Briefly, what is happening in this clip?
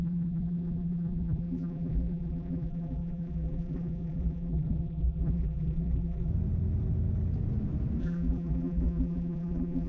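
Optare Tempo single-deck bus heard from inside the passenger saloon on the move: its diesel engine drones steadily under tyre and road noise, the engine note shifting pitch a few times as it pulls and eases off.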